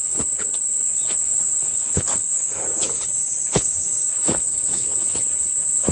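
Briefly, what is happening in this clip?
Insects chirring steadily at a high pitch.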